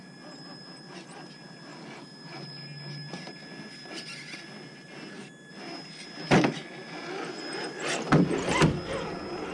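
Traxxas TRX-4 Defender RC crawler's electric motor and gears whining steadily, high-pitched, as it climbs over sand. A loud knock comes about six and a half seconds in and a few more near the end as the truck bumps over the terrain close by.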